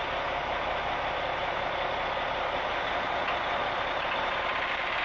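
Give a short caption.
Caterpillar C13 diesel engine of a concrete mixer truck idling steadily while the hydraulic fold-down chute folds up, with creaking from the moving chute.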